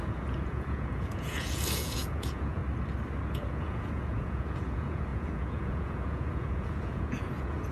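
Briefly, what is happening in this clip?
Steady low background rumble.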